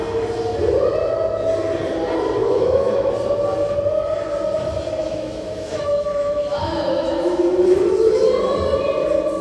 köln - performance by f.schulte
perfomance by frank schulte at K22, during the plan09 event at Körnerstr., Köln. Frank uses sounds from the radio aporee map for his artwork.